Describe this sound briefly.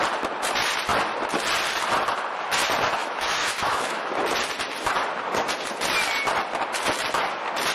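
Aerial fireworks going off in a near-continuous volley.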